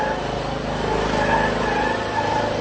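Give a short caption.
John Deere Z255 zero-turn mower running while it is driven back and forth and spun around on a test run, its sealed Hydro-Gear hydrostatic transmissions freshly refilled with oil.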